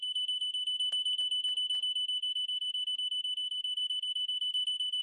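Gentex 710CC photoelectric smoke detector sounding its alarm: a loud, continuous high-pitched tone with a fast flutter. It has been set off by soldering-iron smoke in its sensing chamber.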